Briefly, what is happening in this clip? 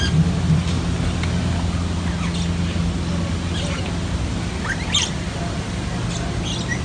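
Lorikeets giving short, scattered shrill chirps and screeches.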